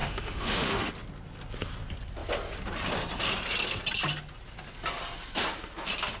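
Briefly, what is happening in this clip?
Debris being rummaged through in a steel dumpster: thin galvanized sheet-metal ductwork and cardboard shifted and tossed about, giving irregular clanks, clatters and crinkling scrapes.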